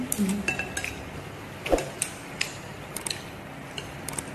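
Light clicks and taps of plastic chopsticks against a ceramic plate of fried noodles, scattered and irregular. A ringing chime starts at the very end.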